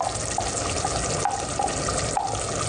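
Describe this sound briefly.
Chicken in tomato masala sizzling in a steel pot, with many light clinks as a glass bowl knocks against the pot while chopped green chillies are tipped in.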